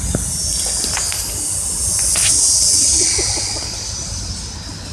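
Small quadcopter drone's propellers whirring with a high hiss that grows louder as it passes near, loudest about two and a half to three seconds in, then fades as it flies off.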